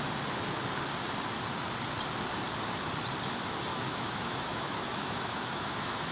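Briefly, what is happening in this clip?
Steady outdoor background noise: an even rush at a constant level, with no distinct calls or knocks standing out.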